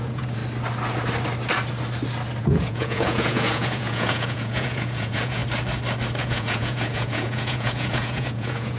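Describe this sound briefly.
Paper towel wet with isopropyl alcohol rubbed in quick strokes over a laptop CPU die, wiping off old thermal paste.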